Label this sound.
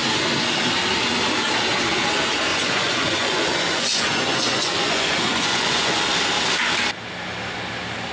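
running water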